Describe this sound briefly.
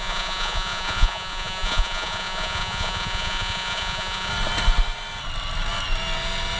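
Piaggio Ciao moped's Polini-tuned single-cylinder two-stroke engine running under way.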